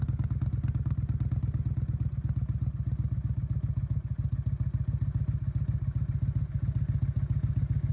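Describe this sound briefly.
Kawasaki Vulcan 900 Classic's V-twin engine idling steadily through Delkevic 550mm bull-nose slip-on mufflers, a deep rapid rumble of exhaust pulses.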